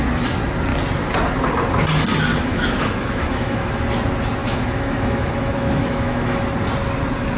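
Room tone with a steady low hum and scattered faint clicks of handling, and a short creaking scrape nearly two and a half seconds in, the loudest sound.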